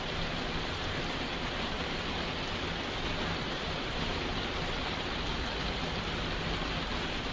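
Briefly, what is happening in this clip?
Steady rain falling, an even unbroken hiss of many drops.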